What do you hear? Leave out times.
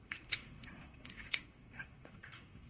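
Close-up chewing of a crisp okonomiyaki, with a few sharp crunches.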